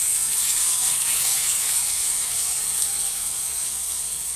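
Marinated pork belly slices sizzling as they sear in a little oil in a pan: a steady frying hiss that eases off slightly over the few seconds.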